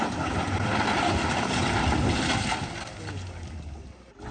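Mahindra Bolero's engine revving hard under load as it claws up out of a rocky ditch, its tyres spinning and crunching over loose stones. The noise drops off sharply just after four seconds, then picks up again.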